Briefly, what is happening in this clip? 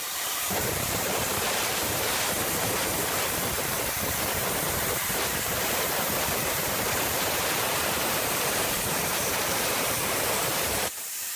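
CNC plasma cutting torch cutting steel plate: the plasma arc makes a loud, steady hiss.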